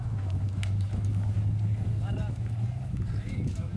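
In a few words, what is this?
horse hooves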